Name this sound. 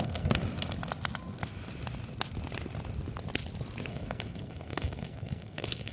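grass fire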